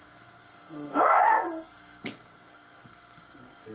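A dog gives one pitched bark-whine lasting under a second, followed about a second later by a single sharp click.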